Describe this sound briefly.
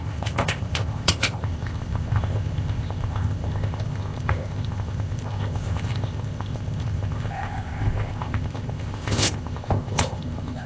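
Pan of noodle broth simmering on a stove.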